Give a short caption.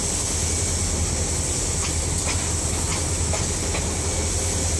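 Empty freight train of covered hopper cars rolling steadily past: a continuous rumble of steel wheels on rail with scattered clicks, and a steady high hiss above it.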